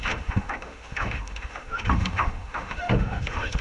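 Water splashing and sloshing against a clear kayak hull right by the microphone as the kayak is paddled, in repeated short splashes, over a steady wind rumble on the microphone.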